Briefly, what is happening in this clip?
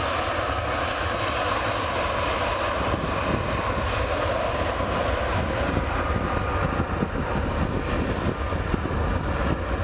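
Airbus A330-300's twin Rolls-Royce Trent 700 turbofan engines spooling up to takeoff thrust.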